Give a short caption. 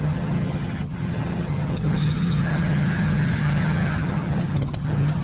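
An engine running steadily at idle, with a few sharp metallic knocks from slag being chipped off fresh welds on a steel bracket.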